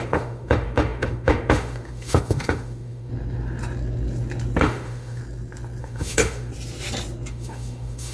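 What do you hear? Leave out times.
Wooden spoon stirring a thick flour paste in a stainless steel saucepan, knocking and scraping against the pan in irregular clusters of sharp clicks. A steady low hum runs underneath.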